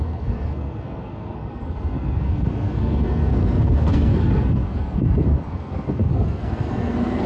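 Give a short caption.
Automated side-loader recycling truck approaching and pulling up.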